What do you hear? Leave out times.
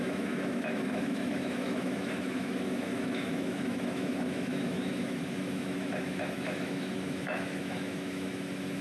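Kittens eating from small bowls, giving a few light clinks and ticks at the bowls, over a steady room hum with a low tone in it.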